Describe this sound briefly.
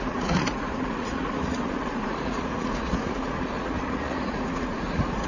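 A steady background hum, with a few light rustles and taps as fried snacks are lifted out of a cardboard takeaway box.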